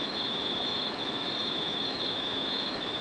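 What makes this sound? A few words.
insect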